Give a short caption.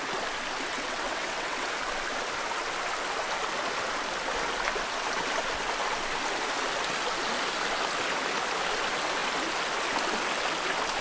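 A small, shallow stream running steadily over stones.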